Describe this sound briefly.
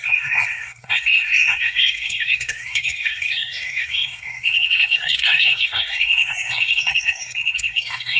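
European goldfinch singing: a fast, twittering run of high, jumbled notes in long phrases, broken by a few short pauses.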